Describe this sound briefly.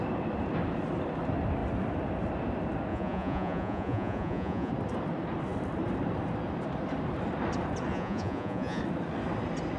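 Freight train rolling steadily across a bridge: a continuous rumble of wheels on rails that holds an even level throughout.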